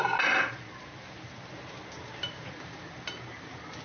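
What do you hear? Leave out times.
Metal kitchen tongs clicking against a frying pan and a ceramic plate as zucchini fritters are turned and lifted out, over a faint sizzle of frying.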